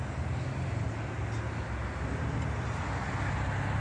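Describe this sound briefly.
Road traffic noise from cars driving along a wide multi-lane boulevard, a steady wash of sound with a heavy low rumble.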